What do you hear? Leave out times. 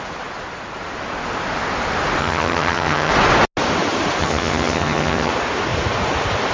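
Ocean surf.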